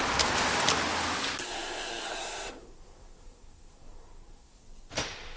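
Footsteps on wet pavement over street noise. Then an electric doorbell buzzer sounds once for about a second, and a door latch clicks near the end.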